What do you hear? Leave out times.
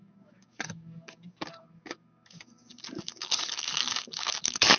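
A foil trading-card pack being torn open and crinkled by hand. A few sharp clicks come first.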